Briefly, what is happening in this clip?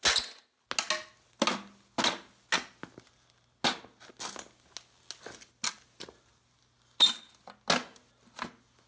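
Heavy leather boots stamping on an old tube radio.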